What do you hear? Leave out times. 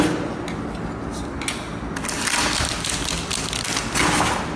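Unpacking by hand: plastic toy-gun parts knocking and clicking against a polystyrene packing tray.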